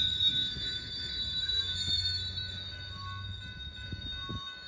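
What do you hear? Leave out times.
Freight train of open hopper cars rolling past, steel wheels squealing on the rails in high wavering tones over a low rumble.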